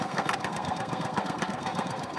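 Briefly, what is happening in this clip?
Champion 196cc single-cylinder four-stroke engine on an SPS longtail mud motor, cold-started with the pull cord in snow.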